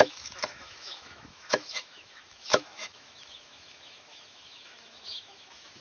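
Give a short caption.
A large knife chopping chilies and onion on a wooden cutting board.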